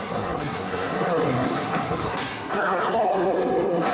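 Skateboard wheels rolling on a vert ramp: a steady rolling rumble with a couple of sharp knocks about two seconds in, and a brief held tone near the end.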